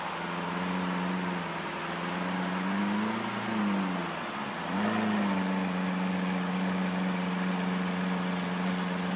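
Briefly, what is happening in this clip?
Sports car engines in street traffic, their revs rising and falling several times.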